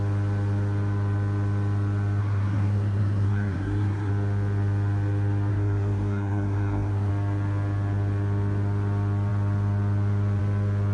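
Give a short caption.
Airboat's engine and large pusher propeller running at a steady cruising speed: a loud, constant drone with a deep fundamental that holds one pitch throughout.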